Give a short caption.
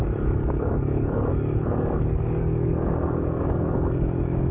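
A motor vehicle on the move: a steady engine-and-road rumble whose engine note drifts slowly in pitch and shifts now and then.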